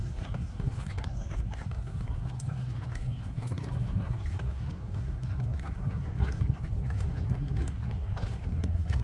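Wheels of a pushed stroller wagon rolling along an asphalt path: a steady low rumble with scattered small clicks and rattles.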